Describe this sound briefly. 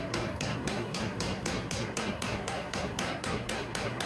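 Power hammer pounding a hot Damascus steel billet.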